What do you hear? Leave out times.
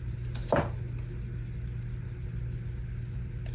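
Small flush cutters snipping through the thin metal tab of a craft cutting die.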